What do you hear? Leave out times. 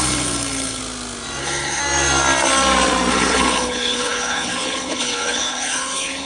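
GAUI NX7 radio-controlled helicopter's engine and rotor running at a steady pitch.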